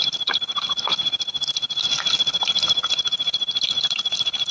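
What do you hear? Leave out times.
Steady high-pitched trill of night insects, with scattered light clicks and taps from handling.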